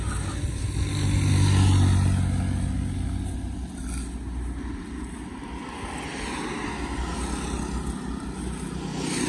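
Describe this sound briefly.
Street traffic.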